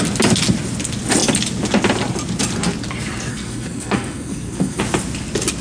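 Metal jewellery jangling and clinking in short, scattered bursts, with small knocks as a wooden jewellery box is lifted and opened.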